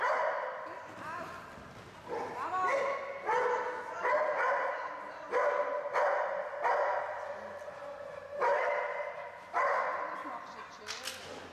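Dog barking repeatedly during an agility run, loud sharp barks coming singly and in pairs about every second, echoing in a large hall.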